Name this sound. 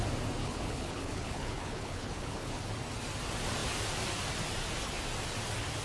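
noise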